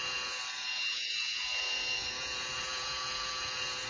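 Handheld electric facial cleansing brush running with a steady motor whir, its head pressed against the lips.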